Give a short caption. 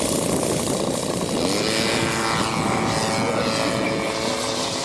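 Radio-controlled model aeroplane's engine and propeller running at high power as the model flies past.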